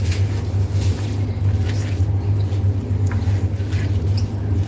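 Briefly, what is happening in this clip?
A gloved hand kneading chopped onion and green chili in a ceramic bowl: soft wet squishing and rubbing.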